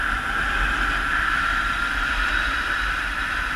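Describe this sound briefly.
Wind rushing over a paraglider pilot's helmet-mounted camera in flight: a steady rumble with a thin high whistle that drifts a little in pitch. A few short knocks.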